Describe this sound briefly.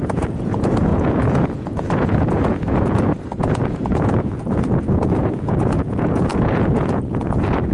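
A horse galloping cross-country over grass, its hoofbeats heard close up through a rider's helmet camera, with wind rushing over the microphone.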